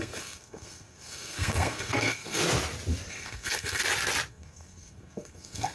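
Tools being handled on a worktable: a few short bursts of scraping and rustling as a scraper blade and a flat sheet are picked up and worked, the loudest about two and four seconds in.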